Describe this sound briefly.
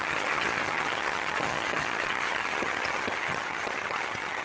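Congregation applauding, with many hands clapping at once.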